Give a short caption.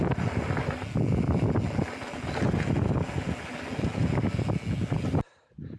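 Mountain bike riding fast down a gravel track: wind buffeting the microphone, tyres rolling over gravel and the bike rattling over bumps.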